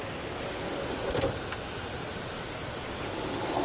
Sound effects > Objects / House appliances
250629 Albi Belvédère du Pont Vieux - VR binoculars - MKE600
Subject : Foley recordings of the "binoculars" (actually a screen thing) in Albi. Date YMD : 2025 June 29 Sunday Morning (07h30-08h30) Location : Albi 81000 Tarn Occitanie France. Sennheiser MKE600 with stock windcover P48, no filter. Weather : Sunny no wind/cloud. Processing : Trimmed in Audacity. Notes : Tips : With the handheld nature of it all. You may want to add a HPF even if only 30-40hz.
City, 2025, 81000, MKE600, Shotgun-mic, tourist-googles, cling, Sunday, Albi, Occitanie, manipulation, Morning, clang, June, Hypercardioid, tourist-telescope, France, Tarn, Outdoor, Early-morning